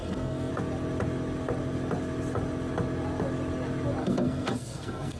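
Evenly spaced sharp knocks, about two a second, over a steady mechanical hum; the hum and the regular knocking stop together a little before the end, followed by a couple of looser knocks.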